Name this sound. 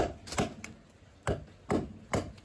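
hatchet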